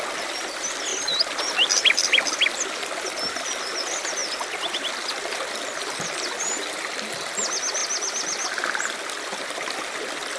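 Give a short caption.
Steady babble of a small stream with birds singing over it: scattered short chirping phrases and a few quick trills.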